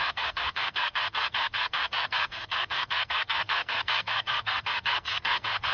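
Spirit box ("black box") radio scanner sweeping through stations: hissing radio static chopped into short bursts about six times a second.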